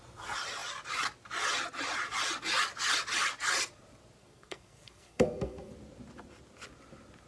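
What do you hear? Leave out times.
About eight quick rubbing strokes of fingers across paper, spreading liquid glue over its back.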